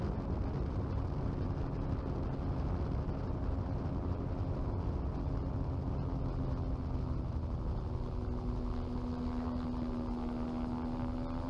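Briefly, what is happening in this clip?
Gyrocopter engine and propeller running loudly over a rush of wind, heard from on board during a roll down the runway. The engine note eases slowly lower.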